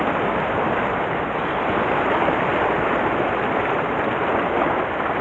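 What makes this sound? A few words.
ocean waves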